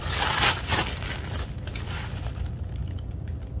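Tissue paper crinkling as it is pulled back from the bag. The rustling is loudest in the first two seconds, then dies down to a few faint clicks.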